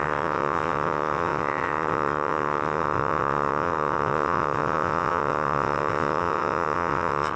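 Steady running noise of a moving vehicle, with a low hum underneath and no change in level.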